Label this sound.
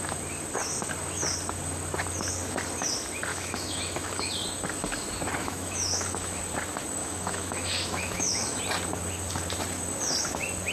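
footsteps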